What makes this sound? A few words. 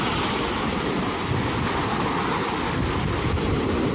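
ocean surf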